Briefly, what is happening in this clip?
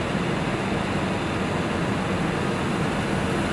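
Airbus A320 cockpit noise: a steady hum of the idling jet engines and ventilation.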